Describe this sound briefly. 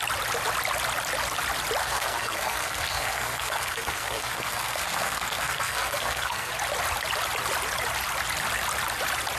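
Aquarium water trickling and bubbling.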